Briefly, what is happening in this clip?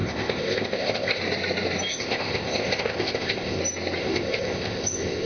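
Heavy earthmoving machine's diesel engine running steadily, with scattered metallic clatter.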